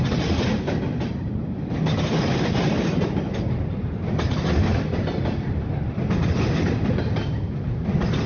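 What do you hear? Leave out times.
Double-stack intermodal freight train of container well cars rolling past.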